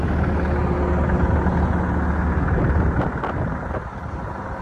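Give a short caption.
Heavy truck's diesel engine running steadily with a low, even hum.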